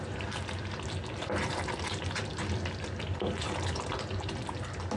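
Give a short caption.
Spoon stirring yogurt into a simmering chicken masala in a pan, with a soft sizzle and a few clinks of the spoon against the pan. A steady hum.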